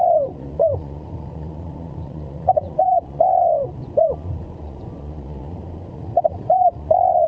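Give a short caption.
Spotted dove (tekukur) cooing its stuttering 'gagap' call.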